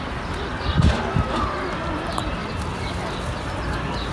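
A flock of domestic pigeons feeding on scattered grain: soft cooing and light ticks of pecking and shuffling, with one louder low thump about a second in.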